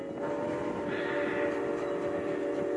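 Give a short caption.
Steam locomotive CN 89's chime whistle blowing the grade-crossing signal, long, long, short, long, as the train approaches a crossing.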